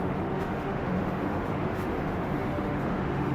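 Steady low rumble of urban background noise: distant road traffic and city hum, with no distinct events.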